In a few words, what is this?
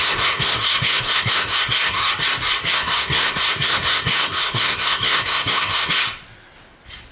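sanding block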